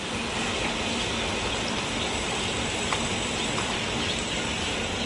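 Steady outdoor background hiss, with a few faint, short bird chirps about three to four seconds in.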